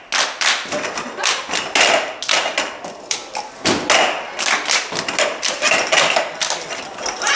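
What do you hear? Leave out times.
Many people doing the cup game in unison: hand claps, taps and cups knocked and slammed on a wooden floor in a repeating rhythm.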